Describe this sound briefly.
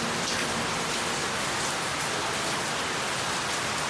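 Steady rain falling, an even hiss with a few louder single drops.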